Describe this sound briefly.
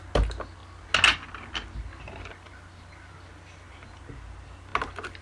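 Plastic Lego bricks and baseplates clicking and clattering against each other and the wooden tabletop as a homemade Lego candy machine is handled and its roof plate lifted.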